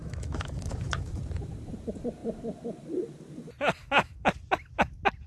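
The low rumble of a tannerite explosion fading out, with scattered clicks of falling debris. A little under four seconds in, a man starts laughing in quick bursts, about four a second.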